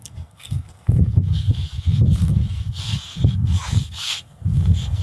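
Hands and a small knife working a pheasant carcass: a rubbing, rustling noise of skin, feathers and meat being cut and pulled from the breastbone, coming in uneven bursts from about a second in.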